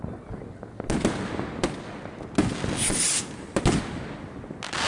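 New Year's Eve fireworks going off: about half a dozen sharp bangs at irregular intervals, with a hissing crackle about three seconds in and a longer, louder one near the end.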